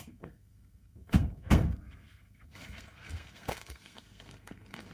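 Two heavy, dull thumps about half a second apart, with lighter knocks and rustling around them.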